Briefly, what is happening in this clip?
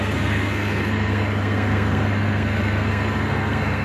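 Fire truck engine running steadily at a constant speed, a loud, even low hum with broad noise over it.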